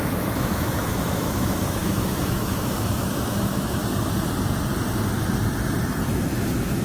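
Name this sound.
balloon burner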